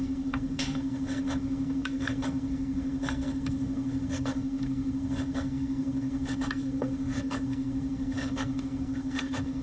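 Pencil scratching short marks on paper, a quick irregular series of strokes, several every second, over a steady faint low hum.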